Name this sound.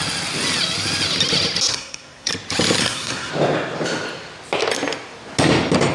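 cordless drill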